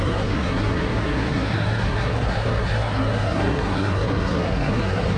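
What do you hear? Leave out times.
Champ buggy racing engine running hard.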